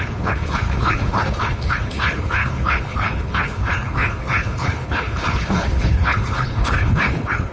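A dog making quick, evenly repeated sounds, about four a second, keeping up a steady rhythm throughout.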